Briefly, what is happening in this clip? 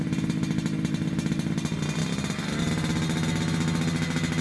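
Yamaha RX-King two-stroke single-cylinder engine breathing through an aftermarket Creampie RM-type aluminium exhaust, idling. The revs creep up.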